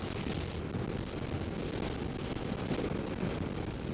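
Steady wind rush and road noise from a BMW R18 boxer-twin motorcycle cruising at highway speed.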